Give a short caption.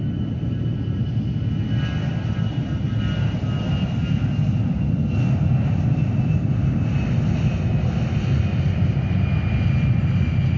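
Airbus A320 jet engines at takeoff power as the airliner rolls down the runway and climbs away.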